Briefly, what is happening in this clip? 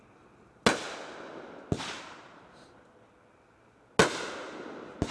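RGS Fireworks A+ 500-gram firework cake firing shots into the air.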